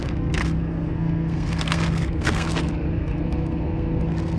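A steady engine drone with a constant low hum, with scattered short scrapes and crackles on top, mostly in the first few seconds.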